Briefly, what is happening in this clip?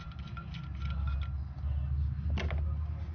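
Scattered light metallic clicks and clinks from hands handling hoses, clips and parts in a car's engine bay.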